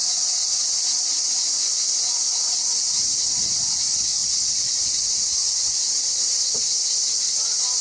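Dense, steady high chorus of cicadas shrilling without a break.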